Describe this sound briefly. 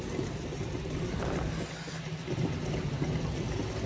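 Moving walkway running under riders: a steady low mechanical hum and rumble.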